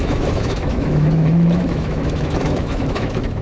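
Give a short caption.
Off-road rally vehicle's engine under load, its pitch climbing and dropping as it accelerates and changes gear, over a continuous clatter of knocks and rattles from the vehicle jolting along a rough grass track.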